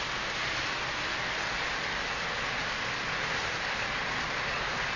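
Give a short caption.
O-gauge model freight train running on three-rail track, its cars rolling past close by with a steady rumble and hiss of metal wheels on the rails.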